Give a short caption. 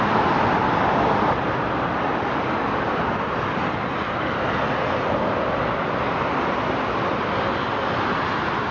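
Steady urban road-traffic noise, a dense rush of passing cars. Its character shifts abruptly several times.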